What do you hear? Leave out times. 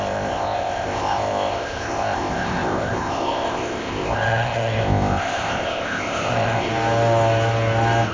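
Handheld leaf blower running at speed, a steady pitched fan whine as it blows leaves off a concrete sidewalk.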